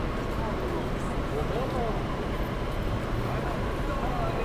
dresden, main station, main hall
announcements, steps and rolling suitcases in dresden main station
while trains drive in and out
soundmap d: social ambiences/ listen to the people - in & outdoor nearfield recordings
15 June 2009, ~10:00